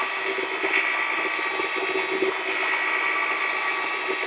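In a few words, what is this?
paddle mixer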